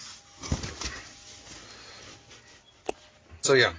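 Handling noise from a phone being moved and set back in place: a low bump about a second in, faint rubbing, and one sharp click near the end.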